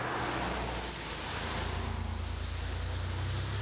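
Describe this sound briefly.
Cars passing on a rain-wet road, tyres hissing on the wet pavement.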